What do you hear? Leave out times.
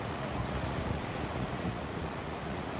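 Strong gusty wind buffeting the microphone over the steady rush of heavy storm surf breaking on rocks.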